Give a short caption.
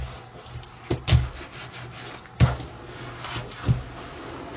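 Hands kneading and working a soft, cookie-like dough stiffened with a little added flour: faint rubbing with scattered soft taps on the work surface.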